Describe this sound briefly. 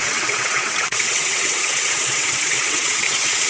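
Shallow rocky stream flowing steadily, a constant rush of water over stones.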